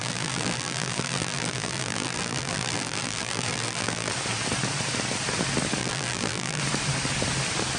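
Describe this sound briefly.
Steady rain falling on wet ground, stones and puddles, with a low steady hum underneath.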